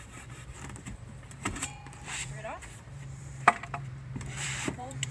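Wooden camper-van tabletop being lifted off its metal pedestal leg and set down, with a sharp knock about three and a half seconds in and a brief scraping rub a second later. A steady low hum runs underneath.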